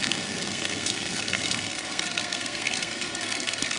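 Steady hissing outdoor background noise with faint scattered crackles.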